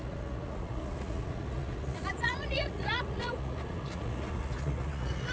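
Car engine and road noise heard from inside the cabin as the car drives slowly along a town street: a steady low rumble. A few short, high calls from outside cut in around the middle and again near the end.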